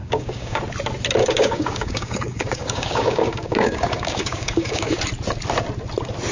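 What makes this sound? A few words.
boat engine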